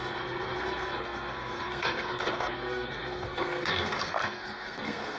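Small electric motors and plastic gears of a Fischertechnik model factory running with a steady hum. A few sharp plastic clacks come around two seconds in and again near four seconds in.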